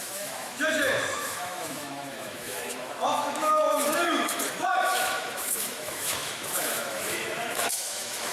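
Spectators' voices calling out in short bursts, echoing in a large sports hall, with a few short knocks in between.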